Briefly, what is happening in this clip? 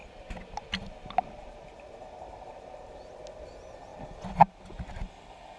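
Muffled underwater sound picked up by a camera in a waterproof housing.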